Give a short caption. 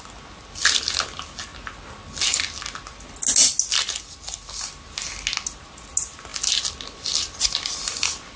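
Clear plastic piping bag crinkling and crackling as a hand squeezes glittery clear slime out of it, in short scattered crackles.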